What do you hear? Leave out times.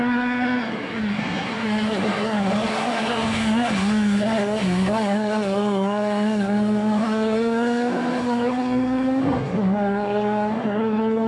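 Rally cars at full racing speed, one after another, engines revving hard with the pitch climbing and dropping back at each gear change as they approach and pass. Tyres squeal as a car takes a corner.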